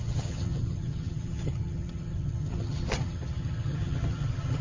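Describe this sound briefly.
1990 GMC S15 pickup's engine idling steadily, warming up after a cold start.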